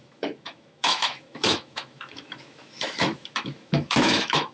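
Irregular clattering knocks and fabric rustling as a mini camp cooker and its gas canister are handled and taken out of a cloth bag; the loudest rustle comes near the end as the bag is lifted and shaken.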